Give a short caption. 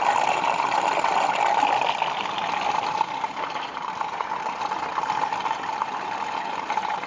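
Water draining from two filled sinks down through clear plastic P-traps, one trap vented and one with its vent blocked, a steady rushing flow.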